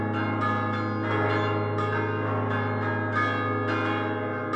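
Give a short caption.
Full peal of five fixed-hung church bells cast by Prospero Barigozzi in 1928, rung by hand-swinging the clappers against the bells. Rapid, overlapping strikes ring over the steady deep hum of the largest 3.5-ton bell.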